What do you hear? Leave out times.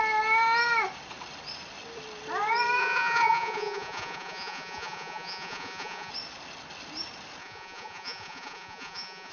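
Domestic cats caterwauling at each other in an aggressive standoff: long, drawn-out, wavering yowls that rise and fall in pitch, coming in a run of separate calls that grow louder and closer together.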